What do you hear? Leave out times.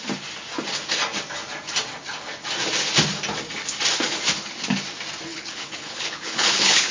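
Small irregular clicks, scrapes and rattles as the side-panel screws are unscrewed by hand from the back of a Cooler Master HAF 922 steel PC tower case.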